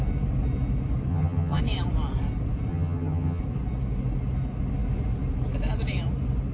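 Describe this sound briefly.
Steady low rumble of a car heard from inside its cabin.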